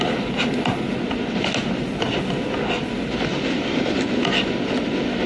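A few scattered sharp clicks from a laptop's keys and trackpad over quiet room tone.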